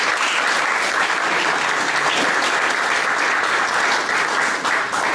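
Audience applauding, a steady clapping from a seated crowd that fades out near the end.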